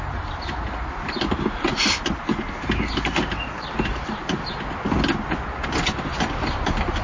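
Socket ratchet undoing a bolt on a car's centre console: a run of irregular sharp clicks and small knocks of the tool.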